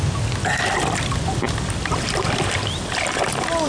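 Small water splashes and drips from hands paddling a foam float through calm lake water, in scattered soft ticks and sloshes.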